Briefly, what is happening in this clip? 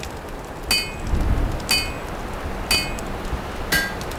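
Open fire crackling over the low rush of storm wind.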